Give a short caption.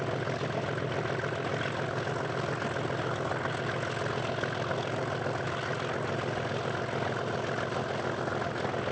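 Class 37 locomotive's English Electric V12 diesel working hard under power (the 'thrash' enthusiasts ride for), with wind rush on the window.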